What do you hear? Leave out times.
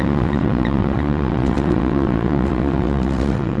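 Engine and road noise inside a moving van's cabin.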